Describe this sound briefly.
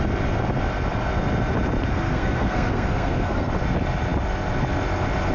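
Honda Grom's 124cc single-cylinder engine running at a steady cruise of about 40 mph, under a heavy rush of wind on the microphone and road noise.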